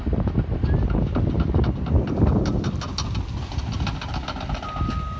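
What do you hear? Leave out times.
A bulldozer's diesel engine running with a heavy rumble and rattling clicks.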